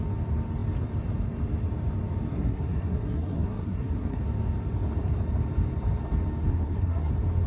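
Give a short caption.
Airbus A380 cabin noise heard from a window seat behind the wing: a steady low rumble from the Rolls-Royce Trent 900 turbofans and the aircraft rolling on the runway, with a faint steady engine whine.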